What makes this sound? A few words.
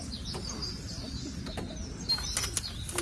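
birds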